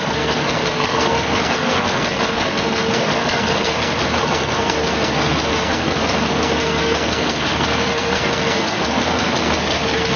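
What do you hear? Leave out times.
Volvo EC210B hydraulic excavator's six-cylinder diesel engine running steadily at working speed while it digs, with a steady whining tone over the engine noise.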